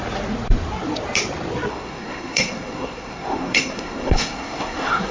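Diagonal side cutters snipping the tails off cable ties on an amplifier's wiring: four sharp clicks spaced about a second apart, with a couple of dull knocks in between.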